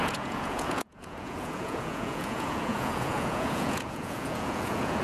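City street traffic noise: a steady wash of passing cars. It cuts out suddenly about a second in and fades back up within about half a second.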